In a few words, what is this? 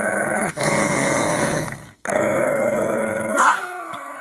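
dog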